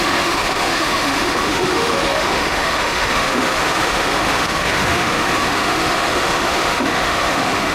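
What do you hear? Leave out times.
Mixed vegetables and rice sizzling steadily in a hot frying pan while being stirred with a wooden spatula.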